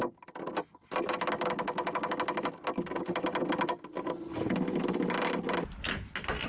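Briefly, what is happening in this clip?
Hand tools on a sailboat's pad eye bolts: a socket ratchet clicking in quick runs, with knocks and clinks of metal as the nuts are tightened onto the steel backing plate. A low steady hum sits under the first part.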